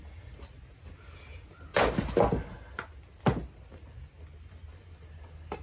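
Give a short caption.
Firewood being split by hand.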